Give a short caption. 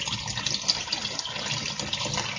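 Water from a kitchen tap running and splashing into a sink basin as ripe mangoes are washed by hand. The water sound drops away briefly several times.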